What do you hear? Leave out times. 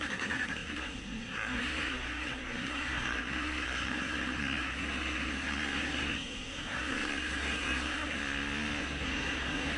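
Dirt bike engine revving up and down under load as it climbs a trail.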